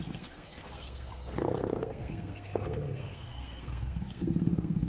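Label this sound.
lion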